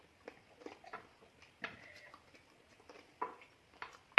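Eating sounds at a table: scattered small clicks and smacks of fingers in a metal plate and of chewing. Near the end comes one much louder, sharp knock, as a drinking glass is set down on the table.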